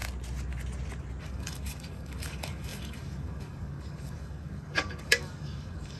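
A metal spoon clinking and scraping on an iron sadj griddle as it works through the oil of cooked chicken: a scatter of light clicks, with two sharper clinks close together about four and a half seconds in.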